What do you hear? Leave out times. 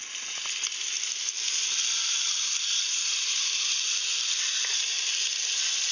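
Beef steaks sizzling in a hot pan.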